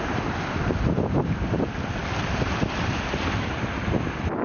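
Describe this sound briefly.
Wind buffeting the microphone over small waves washing and fizzing onto a coral-rubble reef shore: a loud, gusty rumble with surf hiss.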